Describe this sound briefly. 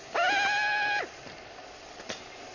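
Electric drill machine run in short spurts: a brief hiss.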